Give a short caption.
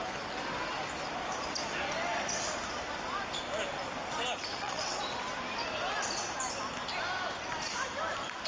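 Ball kicks and bounces on a hard court during a youth football match, with players and spectators calling out throughout.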